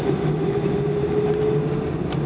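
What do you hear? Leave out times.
Cabin noise of a Boeing 747-400 rolling on the ground with its four jet engines running.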